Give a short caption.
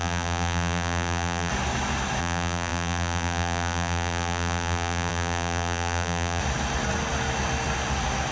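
Flex XFE 7-12 80 three-inch polisher running at an even speed with an orange foam cutting pad, working coarse cutting compound into clear coat: a steady motor whir with an even hiss that does not change.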